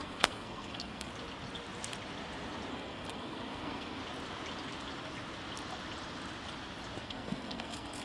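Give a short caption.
A kitchen knife splitting a live eel on a plastic cutting board.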